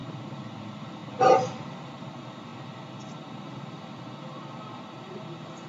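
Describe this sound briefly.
Mostly quiet room tone.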